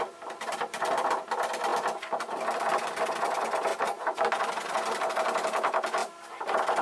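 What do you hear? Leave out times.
Stanley No. 4 hand plane pushed in repeated strokes along a plywood chine edge, its blade shaving the wood with a rapid clicking as it knocks off the joint's teeth.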